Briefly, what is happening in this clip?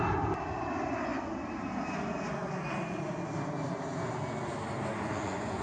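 Jet engines of a Ryanair Boeing 737-800 airliner climbing away overhead after takeoff: a steady, loud jet roar with a high whine that slowly falls in pitch.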